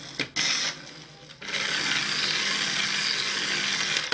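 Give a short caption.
A few light clicks and taps.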